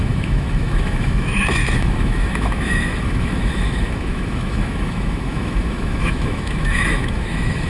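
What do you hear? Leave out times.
Steady low noise of a small boat on open water, broken by about five brief sharper sounds spread through it.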